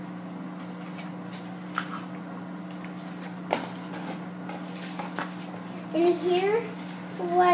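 A steady low hum in a small room, broken by two light clicks a couple of seconds apart, then a young girl's voice comes in near the end.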